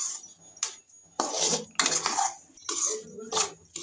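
A metal spoon scraping and clinking against a kadhai as semolina is stirred while it roasts in ghee, in a run of quick, uneven strokes.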